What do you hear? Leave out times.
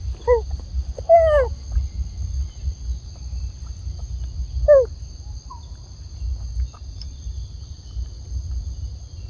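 Young macaques giving short, falling squeaky calls, about eight in all and spaced irregularly, over a steady high-pitched drone of insects.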